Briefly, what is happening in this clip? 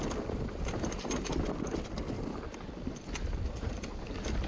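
Mountain bike descending a rough dirt trail: tyres rolling over dirt and roots with frequent rattles and knocks from the bike.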